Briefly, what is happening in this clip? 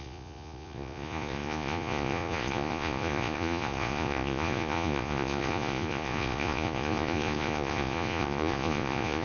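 AEG Lavamat 8000 Series front-loading washing machine during its final softener rinse: the motor whirs steadily as the drum turns the wet load, over a constant low hum, with many small clicks.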